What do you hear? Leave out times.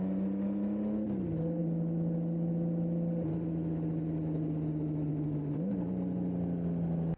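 A touring motorcycle's engine is heard from an onboard camera while riding. The pitch climbs under acceleration and eases back off the throttle several times.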